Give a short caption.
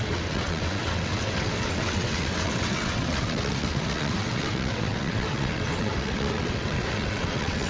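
A freight train's cars rolling past on the track: a steady, loud rumble with the wheels clicking over the rails throughout.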